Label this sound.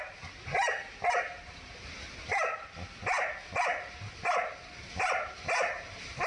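dog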